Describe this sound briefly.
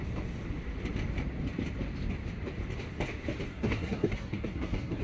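Passenger train running at speed, heard from beside a coach: a steady rumble of wheels on the track, broken by frequent irregular sharp clicks as the wheels cross rail joints.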